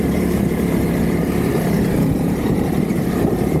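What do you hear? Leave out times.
Honda CRF300L's single-cylinder four-stroke engine running while the bike is ridden.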